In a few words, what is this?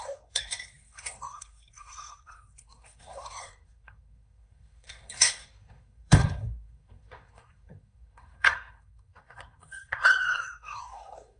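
dog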